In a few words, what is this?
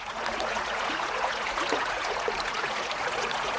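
waterfall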